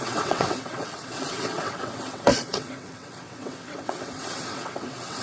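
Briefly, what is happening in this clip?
Metal transmission parts being handled by hand: a toothed input-shaft gear assembly knocking and rubbing against metal.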